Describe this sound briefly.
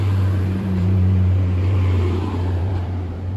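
Diesel multiple unit pulling away and running past close by.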